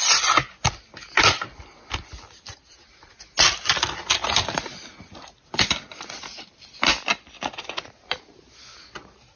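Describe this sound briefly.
Plastic DVD case being handled and opened: an irregular run of sharp clicks, knocks and snaps, with short bursts of rustling against the plastic.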